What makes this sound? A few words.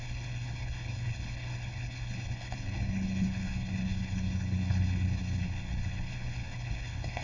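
hum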